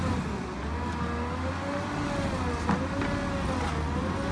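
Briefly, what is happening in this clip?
Cat 308E2 CR mini excavator running a hydraulic stump grinder.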